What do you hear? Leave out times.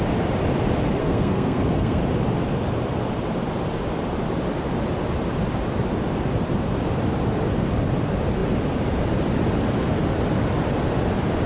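Ocean surf washing onto a beach: a steady rush of waves that swells and eases gently in loudness.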